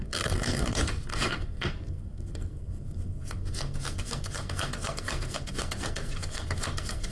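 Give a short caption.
A tarot deck being shuffled by hand.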